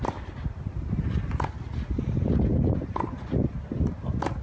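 A tennis rally on a green clay court: four sharp knocks of a tennis ball struck by racquets and bouncing, about one every second and a quarter, over a low rumble. The player in view is hitting with a Prince Textreme Tour 95 racquet.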